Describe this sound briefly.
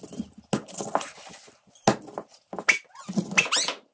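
A heavy chopping knife cutting fish into steaks on a wooden block, with irregular sharp chops.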